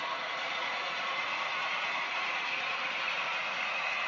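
Kato N-gauge diesel locomotives running, their factory-installed ESU LokSound decoders playing diesel engine sound through small onboard speakers, mixed with the whirr of motors and gears: a steady, thin mechanical hum with no deep tones.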